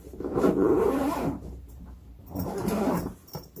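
Zipper on a soft duffel bag being pulled shut in two long pulls, each lasting about a second, ending in a short click.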